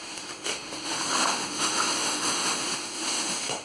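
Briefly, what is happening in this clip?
Plastic bubble wrap crinkling and rustling as it is unwrapped by hand.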